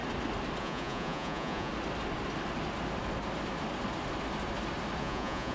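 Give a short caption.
Small gasoline engine on a grain truck auger, pull-started and running steadily under load as the augers move shelled corn.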